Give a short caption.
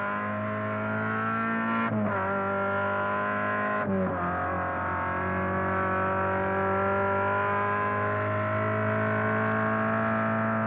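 Racing car engine under hard acceleration.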